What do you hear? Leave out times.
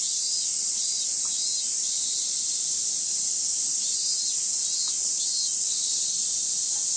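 Chorus of cicadas: a steady high-pitched shrill.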